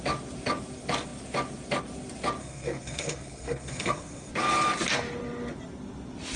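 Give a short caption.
Printer working.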